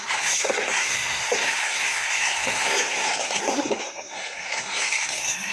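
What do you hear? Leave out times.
Steady buzzing of insects with a thin high whine running through it, broken by a few short clicks and knocks, typical of handling a baitcasting reel.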